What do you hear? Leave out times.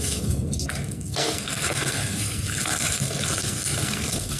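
A powdery block being crushed in fizzy water.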